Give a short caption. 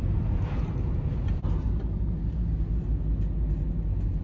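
Van engine and road noise heard from inside the moving cab.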